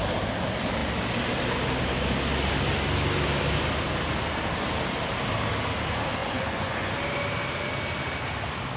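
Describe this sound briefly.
Light diesel trucks and motorcycles driving past on a road bend, engine and tyre noise throughout.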